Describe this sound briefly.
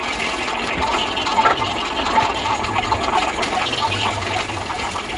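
Stick (shielded metal arc) welding arc crackling steadily as a bead is laid.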